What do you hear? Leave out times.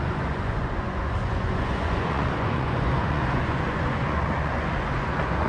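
Steady road traffic noise: a continuous wash of passing cars with a low rumble underneath, holding at an even level.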